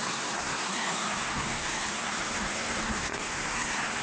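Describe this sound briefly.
Shallow rain-fed winter stream running over limestone rocks and pebbles: a steady babble of flowing water, with a few sharp ticks scattered through it.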